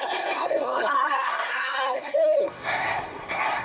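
Several women's voices crying out in wavering, drawn-out wails. About two and a half seconds in they cut off abruptly, giving way to an even outdoor hiss with one sharp click near the end.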